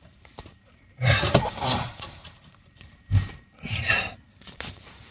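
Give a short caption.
Foil-jacketed flexible duct crinkling and rustling in irregular bursts as a whole house fan unit is handled and fitted to it.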